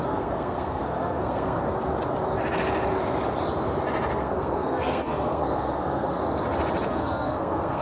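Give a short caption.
Greylag geese calling with a few short honks.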